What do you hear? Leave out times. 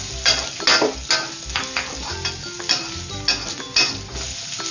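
Lemongrass and chopped onion sizzling in hot oil in a wok, stirred with a metal spatula that scrapes and clicks against the pan.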